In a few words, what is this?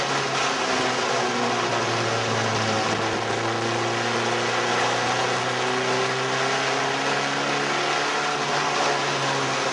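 race car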